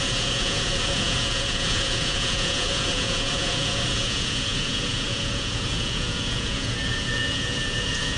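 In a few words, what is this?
wind and rain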